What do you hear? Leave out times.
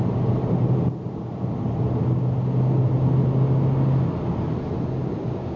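Car engine and tyre noise heard from inside the cabin while lapping at speed, a steady drone.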